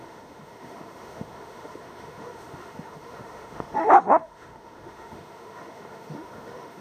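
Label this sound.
dog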